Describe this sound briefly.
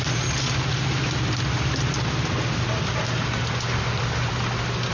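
Rain pattering on a UTV's enclosed cab, heard from inside, with scattered ticks of single drops.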